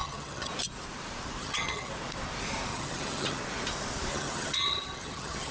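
Steel lanyard hook and clip hardware clinking against the metal truss tower as the climber handles it, four sharp clinks with the loudest near the end, over steady low background noise.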